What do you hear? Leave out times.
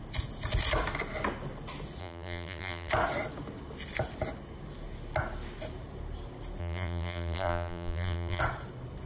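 Cleaver chopping a large onion on a wooden chopping board.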